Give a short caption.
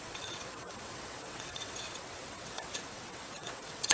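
Scattered sharp metallic clicks and taps of small hand tools, a flat blade and pliers, working on an old Amal Monoblock carburettor as it is dismantled.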